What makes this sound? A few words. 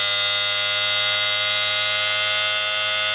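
siren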